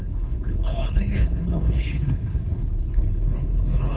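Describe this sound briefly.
Steady low rumble of road and wind noise from a moving vehicle driving through traffic, with short snatches of a voice over it.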